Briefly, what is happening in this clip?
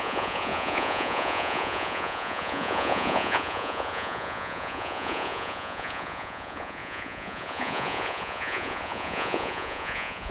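Small lake waves lapping and washing up onto a gravelly shore.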